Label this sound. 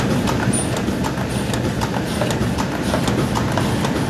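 laminating machine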